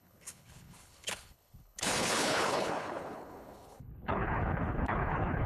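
Chiappa Triple Threat triple-barrel 12-gauge shotgun being fired in a fast-shooting run: a few light clicks as the loaded gun is closed, then a loud shot about two seconds in that rings out and fades. A second, duller blast follows about two seconds later and keeps going.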